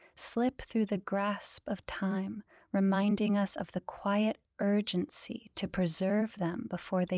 Speech > Solo speech
Memories Poem 2
A short poem about the need to preserve memories
female, human, memories, poem, vocal, voice